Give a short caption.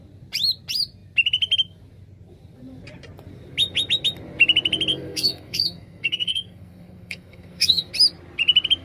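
Greater green leafbird (cucak ijo) singing hard: a lively string of short, sharp phrases of rapid chirps, trills and quick whistles, with brief pauses between bursts.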